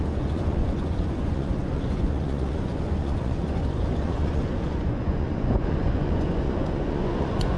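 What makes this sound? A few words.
traffic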